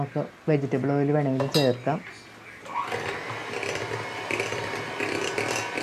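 An electric hand mixer with twin wire beaters switches on about halfway through, after a few spoken words, and runs steadily, beating butter into a whisked egg-and-sugar cake batter.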